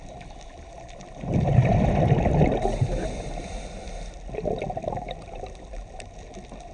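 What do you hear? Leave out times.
Scuba diver's breathing heard underwater.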